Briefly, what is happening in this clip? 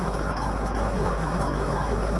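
Velocity kit aircraft's pusher engine and propeller running steadily while the plane taxis, heard from inside the cockpit.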